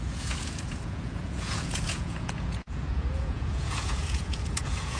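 Plastic drum of a toy cement mixer truck turned by hand, the chalk and plaster dust inside sliding and scraping in soft patches over a steady low rumble. The sound drops out for an instant a little over halfway through.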